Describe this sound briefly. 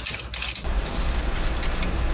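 A long knife sawing down through a frozen brownie slab on a wooden cutting board.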